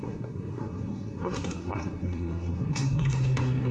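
Light clicks and knocks of a plastic electric-fan blade being handled, turned over and wiped with a cloth, several scattered through the second half. A low steady hum comes in near the end.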